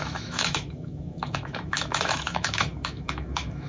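A resealable plastic candy pouch crinkling as it is handled, making a run of small, irregular crackles.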